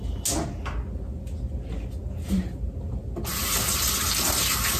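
Kitchen faucet turned on and running steadily into the sink, starting about three and a half seconds in, after a few light knocks and clicks.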